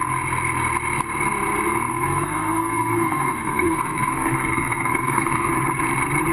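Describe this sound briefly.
Minsk motorcycle's two-stroke single-cylinder engine running, heard from the bike itself, its pitch rising and falling as the throttle is opened and eased.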